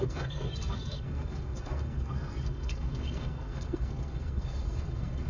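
Steady low rumble of a truck's engine and road noise, heard from inside the cab as the truck moves into a toll plaza lane.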